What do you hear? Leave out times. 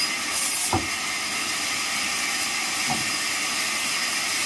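Large vertical band sawmill running with a steady high hiss as boards are fed through its blade, with a few short knocks of wood being handled on the table.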